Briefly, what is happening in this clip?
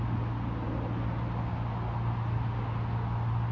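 Steady low-pitched hum over an even background hiss.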